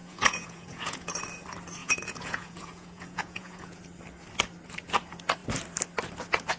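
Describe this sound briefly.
Clear crystal slime mixed with small plastic beads and charms being kneaded and pinched by hand, giving off irregular sharp pops and clicks.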